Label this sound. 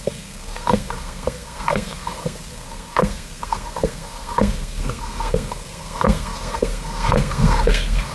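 Stirling engine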